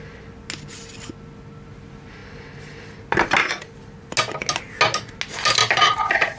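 Metal clinking and rattling as the steel barrel and parts of a small grease gun are handled. A few sharp knocks come about halfway through, then a dense run of clinks until the end.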